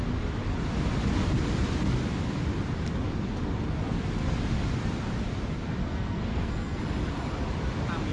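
Steady rushing noise of wind buffeting the microphone mixed with surf washing onto the shore, swelling slightly a second or two in.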